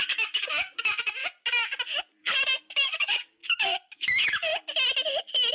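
A two-year-old girl laughing hard in repeated bursts of giggles with short breaks between them: the giddy, uncontrolled laughter of an overtired toddler.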